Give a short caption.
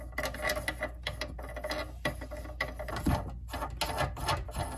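A faucet mounting nut being spun by hand up a threaded brass shank.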